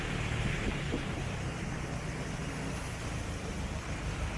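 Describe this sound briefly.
Canal boat's engine running steadily underway, a low even hum.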